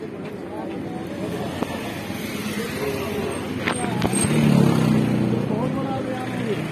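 A motor vehicle's engine running past close by on the road, building to its loudest about four and a half seconds in and then easing off slightly, over a low traffic hum.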